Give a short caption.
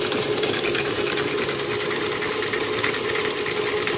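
A KitchenAid stand mixer runs steadily, its flat beater creaming pumpkin cookie dough in a stainless steel bowl. It gives an even motor hum with one constant tone and does not change speed.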